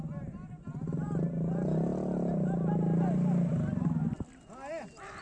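A motorcycle engine runs steadily and loudly, then cuts off abruptly about four seconds in. Voices shout over it and after it.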